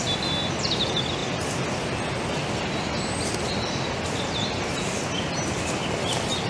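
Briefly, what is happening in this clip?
Small woodland birds chirping.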